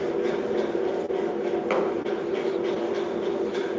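Whiteboard duster rubbing across a whiteboard as the board is wiped clean, over a steady hum, with one sharp tap about two seconds in.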